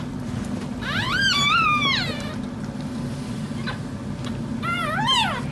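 Newborn puppies squealing: three high, thin cries, each rising and then falling in pitch, with a steady low hum underneath.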